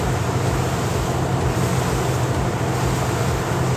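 Honda outboard engine running steadily at about 3,000 rpm as the boat moves along, with a constant hum under a hiss of wind and water.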